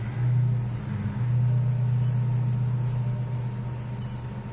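A kitten growling low and steadily, breaking off briefly about a second in, while the small bell on a spring-mounted toy mouse jingles faintly now and then.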